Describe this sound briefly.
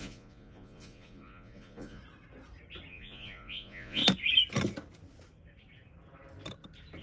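Male Chinese hwamei (Garrulax canorus) giving short, scattered chirping calls.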